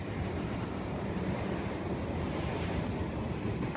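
Tangara double-deck electric suburban train running past along the platform: a steady rumble of wheels on rails.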